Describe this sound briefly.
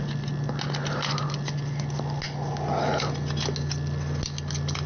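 Screwdriver tips and a thin metal pry tool scraping and clicking against the plastic housing of a Wi-Fi range extender as it is levered at. The housing is stuck and will not come apart. The sound is a string of irregular sharp clicks with softer scrapes between them.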